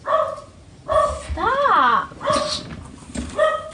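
A dog giving several short yelps and one longer whining call that rises and falls in pitch.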